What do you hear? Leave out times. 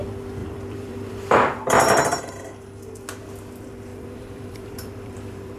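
Light clicks and taps of a kitchen knife and hands working on a countertop.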